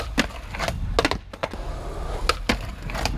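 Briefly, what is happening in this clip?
Skateboard wheels rolling on concrete: a steady low rumble broken by many sharp, irregular clicks and knocks.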